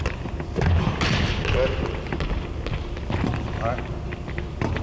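A handball thudding and sneakers hitting a hardwood court in a large empty arena, a string of sharp knocks that echo, the loudest thud a little over half a second in. A short call or two from a voice in between.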